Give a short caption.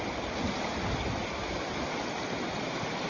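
Steady rushing of the fast Klutina River, a continuous even wash of water noise.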